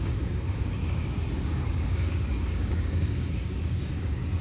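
Double-stack intermodal train's well cars rolling past close by: a loud, steady rumble of steel wheels on rail.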